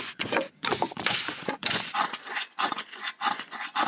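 Dry branches cracking as they are stamped on and broken. From about two seconds in, a ferro rod fire starter is scraped in quick repeated raspy strokes, about three a second, throwing sparks into kindling to light a campfire.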